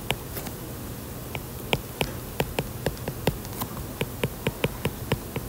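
Stylus tip tapping and clicking on a tablet's glass screen during handwriting: a faint, irregular string of light clicks, a few a second.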